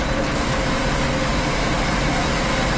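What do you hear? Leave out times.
Kubota diesel engine running steadily under load while grading a dirt road.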